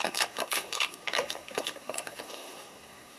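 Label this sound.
slime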